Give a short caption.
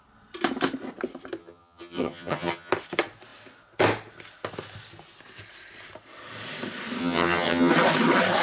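Plastic salad spinner handled with scattered clicks and knocks as its lid goes on.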